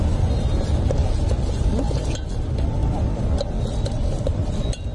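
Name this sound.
ladle and tin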